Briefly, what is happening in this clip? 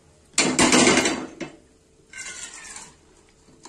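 Kitchen handling sounds: an aluminium pressure cooker knocking on a gas stove and soaked split lentils tipped into it from a plastic bowl.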